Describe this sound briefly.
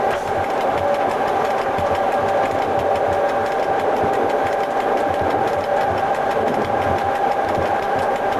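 Running noise of an FS E.656 'Caimano' electric locomotive heard from inside its cab while underway.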